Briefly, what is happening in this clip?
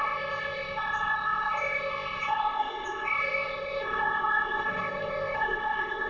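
Vehicle engine and road noise, with an engine's pitch rising and falling.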